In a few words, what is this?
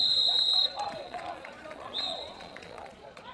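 whistle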